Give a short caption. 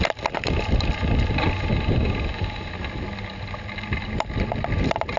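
Riding noise picked up by a bicycle-mounted action camera.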